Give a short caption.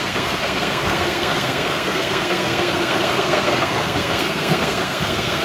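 Steady background rumble, like a constant low hum, with no distinct events.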